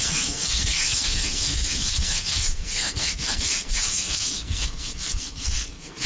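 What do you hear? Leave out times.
Bare hands rubbing together close to a microphone: a continuous dry swishing made of many quick strokes.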